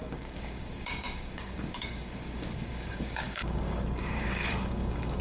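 Wooden chopsticks stirring ramen in a pan, tapping against the pan a few times, and a spoon clinking. Near the end, a soft sip of broth from the spoon.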